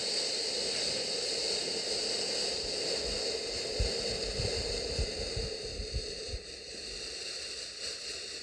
Sound effects > Human sounds and actions
Hissing (by Mouth)
a drawn-out hissing noise
Hiss, Hissing, Voice